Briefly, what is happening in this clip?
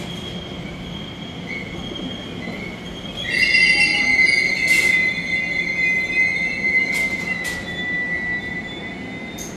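Class 345 Elizabeth line electric train running into a platform: rumble with a steady high whine.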